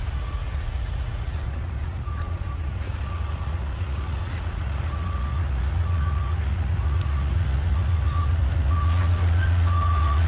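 Tow truck reversing: its backup alarm beeps steadily, about one and a half times a second, over the low rumble of a diesel truck engine, which grows louder over the last few seconds as the truck closes in.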